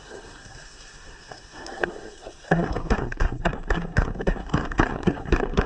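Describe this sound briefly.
Underwater sound picked up through a camera housing.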